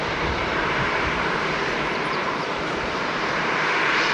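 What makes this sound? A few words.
jet engine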